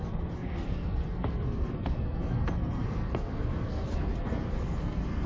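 Outdoor city ambience: a steady low rumble of traffic, with a run of four sharp clicks a little over half a second apart in the first half.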